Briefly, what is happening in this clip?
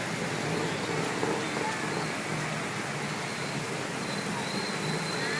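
Steady rushing noise of floodwater running through a street, mixed with vehicles driving through the water.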